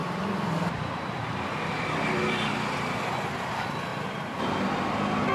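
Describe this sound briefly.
Road traffic noise, with motor vehicle engines running past.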